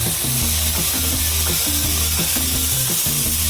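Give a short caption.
Diced blanched pork belly hitting hot oil in a nonstick wok and sizzling: a steady frying hiss that starts suddenly as the meat goes in.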